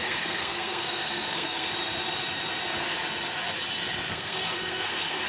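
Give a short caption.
Band saw running and cutting a curve through a thick stack of plywood, a steady loud saw noise.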